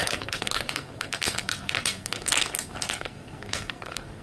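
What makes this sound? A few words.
candy wrapper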